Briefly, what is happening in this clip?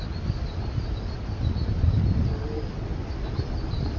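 Small birds chirping in many short, high calls, scattered through the whole stretch, over a steady low rumble of wind noise on the microphone.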